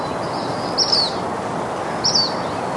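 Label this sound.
bird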